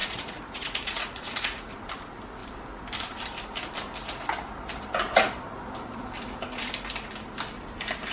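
Crinkling and crackling of a snack wrapper as it is handled, snipped with scissors and pulled open: a run of small irregular crackles, the loudest a little past halfway.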